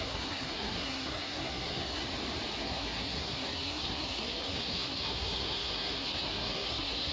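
Mountain stream rushing over rocks and boulders: a steady, even rush of water, briefly cut off near the end.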